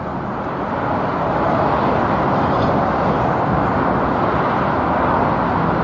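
Steady distant rumble of traffic and rail noise. About half a second of wind buffets the microphone at the start.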